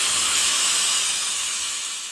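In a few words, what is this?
angle grinder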